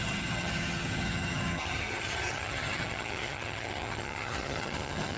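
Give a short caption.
Hitachi Zaxis hydraulic excavator's diesel engine running steadily under load while it digs and dumps mud, with scattered metallic knocks and clanks from the bucket and steel tracks.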